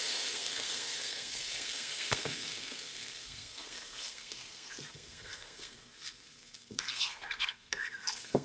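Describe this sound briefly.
Tomato sauce sizzling as it hits a hot frying pan of softened onion and garlic.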